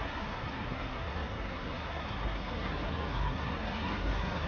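Scania N250UD double-decker bus's diesel engine idling steadily: a low rumble with a faint steady whine above it.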